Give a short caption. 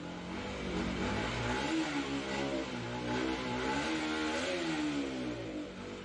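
Bajaj Pulsar RS200's single-cylinder engine running and being blipped up and down on the throttle again and again, on a bike with a misfire that is put down to a faulty fuel pump.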